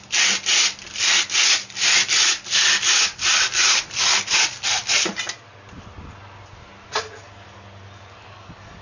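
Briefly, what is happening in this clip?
A hand rasp scraping and shaving rigid urethane foam in quick back-and-forth strokes.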